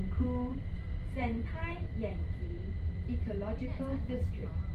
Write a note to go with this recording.
inside the MRT train, Sony PCM D50 + Soundman OKM II